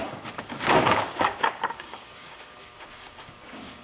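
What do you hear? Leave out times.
Hand work on a plastic air-intake assembly: a screwdriver on a hose clamp, and the plastic air cleaner lid and intake duct knocking, rattling and rubbing as they are worked loose and lifted off. The clunks come irregularly over a faint steady hum.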